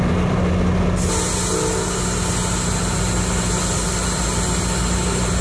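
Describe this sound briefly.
Virginia Railway Express bilevel commuter train at the platform with its diesel running steadily.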